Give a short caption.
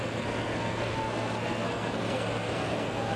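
Subway train running along elevated track, heard from inside the car.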